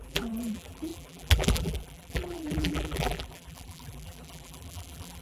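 A dog panting close by, with a few sharp knocks about one and a half seconds in.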